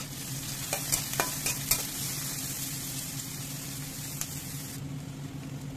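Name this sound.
frying food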